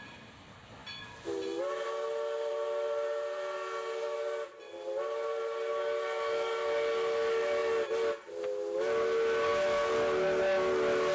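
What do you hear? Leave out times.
Steam whistle of East Broad Top #15, a 2-8-2 Mikado steam locomotive, sounding a chord of several tones in three long blasts.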